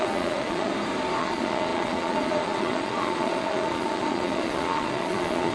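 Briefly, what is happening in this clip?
Horizontal metal-cutting bandsaw running steadily, its blade cutting through the quarter-inch steel wall of a CO2 tank.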